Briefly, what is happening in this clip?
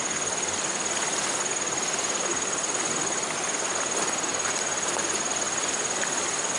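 Steady rushing of a flowing stream, with a thin, high, steady insect drone held over it.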